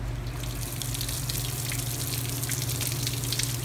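Garden-hose water running through flush muffs on a Mercury 20 hp outboard's lower unit and splashing and spattering onto pavement, starting about half a second in. A steady low hum runs underneath.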